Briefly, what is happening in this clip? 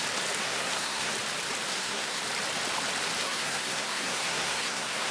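Small woodland stream running over mossy rocks and little cascades: a steady rush and splash of water.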